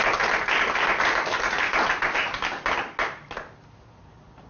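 Audience applauding: a roomful of people clapping, which thins to a few last claps and stops about three and a half seconds in.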